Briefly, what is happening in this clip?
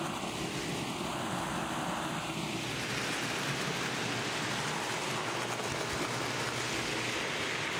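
Lionel toy trains running on three-rail track: a steady whirring rattle of their motors and wheels on the metal rails.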